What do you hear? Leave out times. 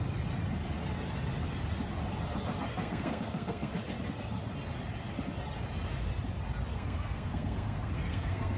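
Freight cars of a long Norfolk Southern train rolling past at speed.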